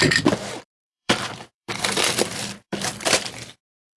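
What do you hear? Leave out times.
Crinkling and tearing of plastic wrap and cardboard as a sealed box of 2023 Legacy football trading cards is opened and its packs handled, in several separate bursts.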